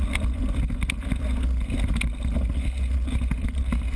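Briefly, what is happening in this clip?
Steady low rumble of wind buffeting and tyres rolling on a rough grassy dirt track, picked up by a bike-mounted GoPro camera on a moving mountain bike, with frequent small rattles and knocks from the bike over bumps.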